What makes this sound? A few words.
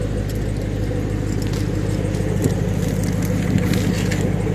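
car engine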